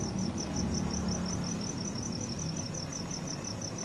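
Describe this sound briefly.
Crickets chirping in a steady, rapidly pulsing high trill, over a low background rumble.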